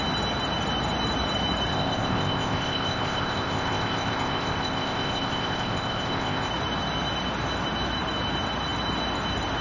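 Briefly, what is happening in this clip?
Insects calling steadily in forest: two continuous high whines and a faster, rapidly pulsing chirp higher still, over a soft steady outdoor hiss.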